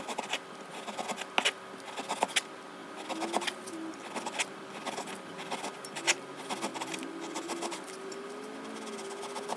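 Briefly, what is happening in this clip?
Cleaver slicing partly frozen pork on a plastic cutting board: faint, irregular clicks and taps as the blade meets the board, over a faint steady hum.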